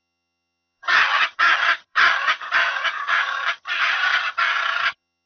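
Macaw giving a run of harsh squawks with short breaks between them, starting abruptly about half a second in and cutting off sharply near the end.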